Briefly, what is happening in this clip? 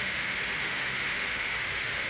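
Open-wheel single-seater race car engine driving hard.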